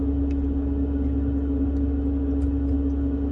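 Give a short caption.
A steady low hum runs throughout. Faint small clicks and taps come here and there as fingers press display flex-cable connectors onto an iPhone 11 logic board.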